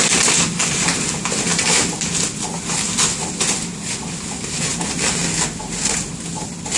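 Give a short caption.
Puppies about five and a half weeks old playing on newspaper and blankets.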